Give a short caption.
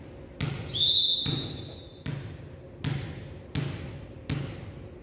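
A basketball dribbled on a hard gym floor.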